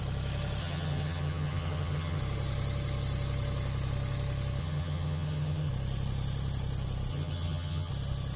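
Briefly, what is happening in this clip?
John Deere 5105 tractor's three-cylinder diesel engine running steadily under load, pulling a two-bottom reversible mouldboard plough through the soil.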